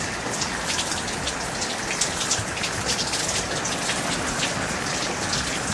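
Water running out of a Hydrasoar water-fed brush onto solar panel glass as the brush is scrubbed across the panels: a steady hiss with many small, irregular splashes.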